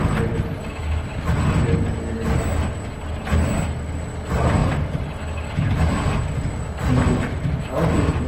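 ABB IRB120 robot arm's joint motors whirring as the arm travels from the paint pots back to the paper, swelling and fading about once a second over a low hum. A faint steady high tone runs underneath.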